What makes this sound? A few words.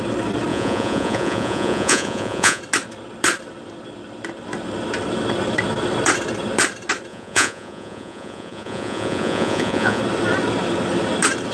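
hammer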